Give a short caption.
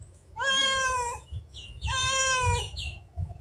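Orange tabby domestic cat meowing repeatedly.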